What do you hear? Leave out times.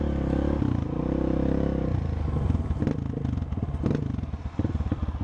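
Honda CRF dirt bike's single-cylinder four-stroke engine under way, revving up and falling back repeatedly as the rider works the throttle and shifts gears.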